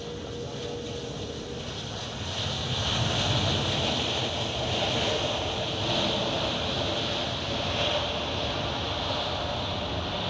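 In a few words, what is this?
jet engine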